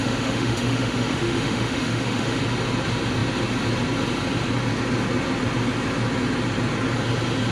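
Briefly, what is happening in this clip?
Steady hum and hiss of a portable gas stove burning under a pan of boiling water, with a few light clicks scattered through.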